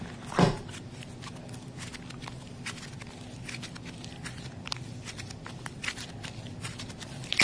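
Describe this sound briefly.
Clear slime being stretched, poked and pressed by fingers, giving scattered sticky pops and clicks.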